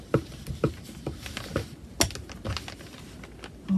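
Irregular light taps and clicks of paper being folded and pressed down on a craft table, with a plastic bone folder handled and set down; the sharpest tap comes a little over two seconds in.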